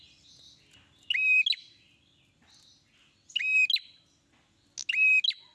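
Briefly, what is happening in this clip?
Ashy tailorbird calling over and over.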